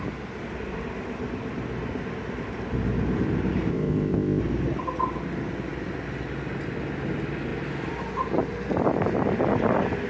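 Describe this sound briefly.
Tugboat's marine diesel engine running with a steady low drone as it pushes against a ship's hull.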